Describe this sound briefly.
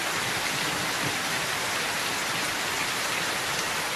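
Heavy rain pouring steadily, with low rolling rumbles of thunder underneath.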